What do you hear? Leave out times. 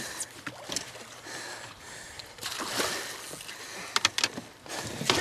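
Water splashing and sloshing beside a boat's hull as a hooked jack crevalle thrashes at the surface.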